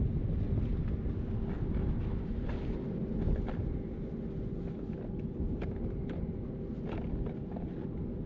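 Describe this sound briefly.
A steady mechanical drone: a constant hum over a low rumble, with a few light clicks and knocks scattered through.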